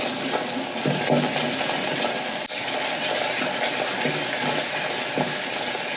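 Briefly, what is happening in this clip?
Butter with grated garlic and red chili flakes sizzling quietly in a stainless steel saucepan on low heat, with a wooden spoon stirring through it now and then.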